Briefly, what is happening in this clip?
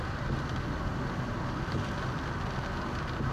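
Rain hitting the windshield of a moving car, heard inside the cabin over steady road and engine rumble, with scattered small ticks of drops.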